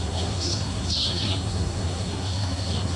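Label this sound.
bird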